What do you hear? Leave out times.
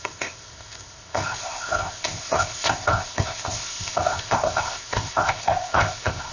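Stir-frying in oil in a ceramic-coated wok.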